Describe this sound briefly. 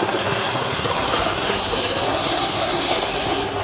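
Wood lathe running with a steady motor hum while a hand-held chisel scrapes the spinning wood, a continuous scraping hiss.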